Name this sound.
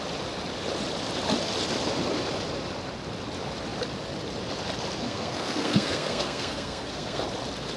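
waves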